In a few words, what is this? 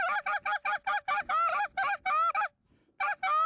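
goose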